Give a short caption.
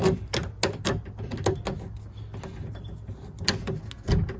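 T20 Torx screwdriver turning out the screw in the hub of a plastic manual window crank, giving irregular small clicks and taps of the tool and the crank, over a low steady hum.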